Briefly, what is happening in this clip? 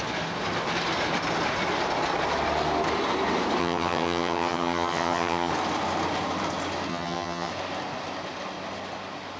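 Düsseldorf tramcar 107 from 1936 running past close by on the rails.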